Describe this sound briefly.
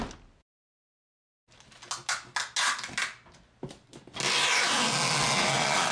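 Snack bags and small packages crinkling, rustling and knocking against cardboard as they are packed into a box. Later come two long rasping strips of packing tape being pulled across the box's top.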